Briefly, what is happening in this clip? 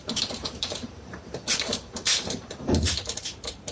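Small pump spray bottle misting water onto inked watercolour paper.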